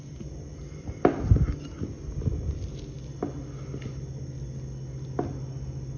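A drinking glass wrapped in cling film is rolled and pressed over a slice of sandwich bread on a wooden chopping board, flattening it. A few light knocks and rustles, over a steady low hum.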